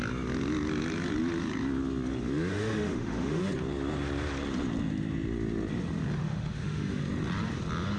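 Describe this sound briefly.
KTM motocross bike's engine revving, its pitch climbing and falling over and over as the rider accelerates, shifts and backs off around the track.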